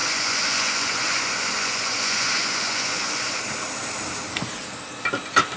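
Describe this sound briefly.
Hot air rework station blowing a steady hiss of air onto the logic board to heat off the backlight LED driver chip.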